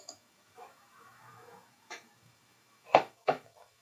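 Computer mouse clicking twice, about three seconds in, with a few fainter ticks before; otherwise near silence.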